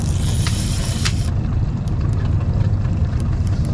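Steady low hum of a boat's outboard motor running. A brief hiss and a couple of sharp ticks come in the first second and a half.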